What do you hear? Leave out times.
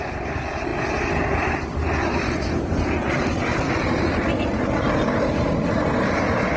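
Gas torch burning with a steady, continuous rushing noise as its flame singes the leftover feathers off a plucked duck.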